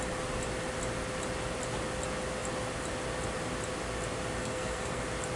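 Mechanical pocket watch movement ticking rapidly and evenly as its balance and escapement run. It is running a little slow, which the watchmaker suspects comes from the dart on the pallet fork rubbing the roller table or from the hairspring's overcoil touching.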